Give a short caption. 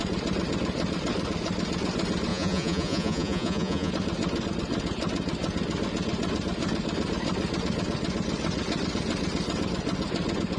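A small boat engine running steadily at low revs with an even drone and no change in speed.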